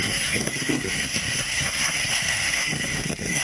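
A 7¼-inch gauge miniature steam locomotive hissing steadily while its fire is dropped, with an irregular low rattle and rustle underneath.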